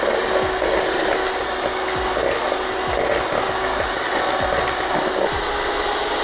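Electric mixer beating egg yolks with sugar into a pale cream, its motor running steadily with light ticks, then winding down and stopping near the end.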